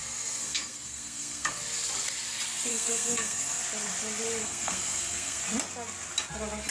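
Chopped onion and tomato frying and sizzling in oil in a non-stick kadhai while a spatula stirs them, knocking against the pan about once a second, with louder knocks near the end.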